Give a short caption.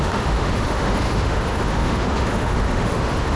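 Steady rushing outdoor background noise, with a few faint ticks.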